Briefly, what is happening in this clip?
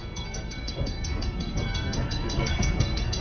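Steam locomotive's chime whistle blowing four blasts, the third very short and the last the longest, while passenger coaches roll past with a clickety-clack over the rails.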